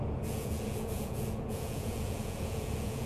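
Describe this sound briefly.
Steady background noise: a low hum with a high hiss that drops out briefly a few times.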